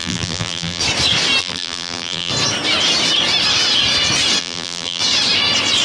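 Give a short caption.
Many small aviary parrots chirping and chattering continuously, a busy stream of short high calls.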